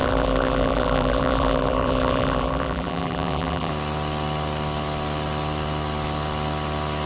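Small outboard motor on a kayak running steadily, pushing the boat upstream. About two and a half seconds in, its note shifts lower and it gets a little quieter as the throttle is eased.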